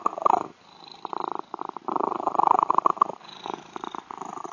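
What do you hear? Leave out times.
Domestic cat sounds.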